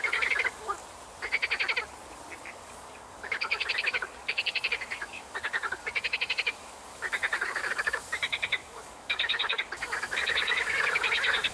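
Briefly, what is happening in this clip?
A chorus of frogs croaking: many overlapping calls, each a quick train of rapid pulses, following one another with only short pauses.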